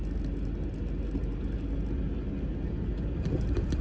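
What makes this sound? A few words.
truck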